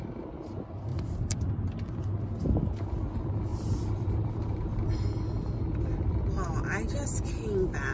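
Road noise inside a moving car's cabin: a steady low rumble of engine and tyres, growing louder about a second in.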